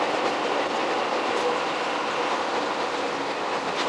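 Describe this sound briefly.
Jōmō Electric Railway 700-series electric train (ex-Keio 3000 series) running along the line, heard from inside the car: steady wheel and rolling noise with clickety-clack over the rail joints.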